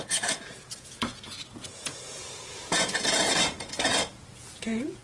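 Clinks, clicks and rattles of small craft supplies being handled on a desk, with a louder cluster of clatter a little past halfway.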